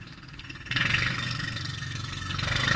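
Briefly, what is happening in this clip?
Honda 16 HP double engine of an outrigger boat running steadily under way, a low drone.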